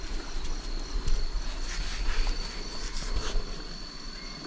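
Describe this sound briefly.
Steady high-pitched insect chorus.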